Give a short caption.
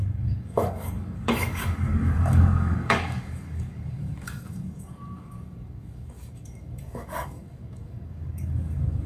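Cleaver knocking on a wooden chopping board while halving soaked shiitake mushrooms.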